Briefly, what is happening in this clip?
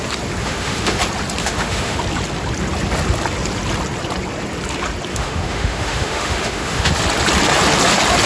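Sea waves washing against concrete tetrapods, with wind buffeting the microphone.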